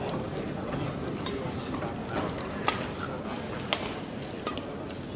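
Badminton rackets striking the shuttlecock in a rally: a series of sharp hits about a second apart, the loudest two about two and a half and three and a half seconds in, over the steady background noise of a hall with voices.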